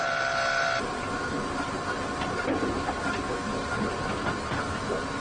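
KTI Systems FPM160 fuel polishing module running, its pump drawing diesel through the filter bowl: a steady mechanical noise with a few light knocks. A steady tone cuts off abruptly about a second in.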